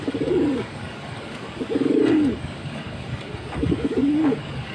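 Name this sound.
pigeon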